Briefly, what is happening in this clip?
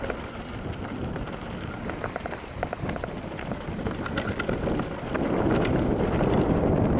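Montra Backbeat mountain bike riding over a rough, stony gravel road: tyres crunching on loose stones and the bike rattling over the bumps, with wind on the microphone.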